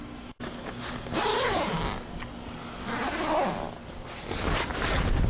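Zipper on a rooftop tent's fabric being pulled in two short strokes, then a heavy thump near the end.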